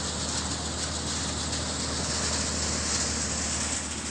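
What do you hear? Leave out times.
Vijay Khurai multi-crop thresher running steadily behind its tractor: a constant mechanical drone under a hissing rush of straw and chaff being blown out.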